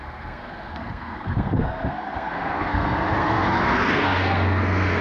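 A car passing on the road, its tyre and engine noise swelling to a peak about three and a half to four and a half seconds in and then fading, over wind and rolling noise on a bike-mounted camera. A few short knocks about one and a half seconds in.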